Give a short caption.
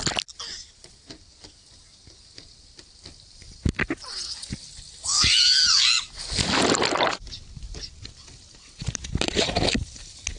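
Water rushing and splashing around a person riding down an enclosed water slide, in loud surges.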